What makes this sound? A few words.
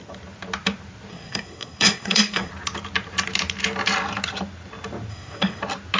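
magnetic balls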